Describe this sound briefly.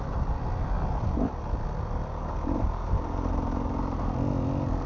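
Enduro dirt bike engine running close up while under way, its revs rising and falling several times.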